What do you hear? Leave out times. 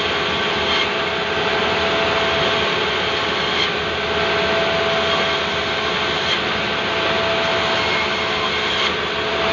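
Sawmill band saw running steadily and ripping planks of pulai wood as they are pushed through the blade: a continuous drone with a constant whine in it.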